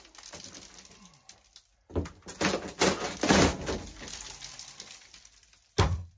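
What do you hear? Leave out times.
A camper's thin ceiling panel being pried and torn down by hand, giving an irregular run of cracks, snaps, creaks and knocks as it pulls away from the roof framing.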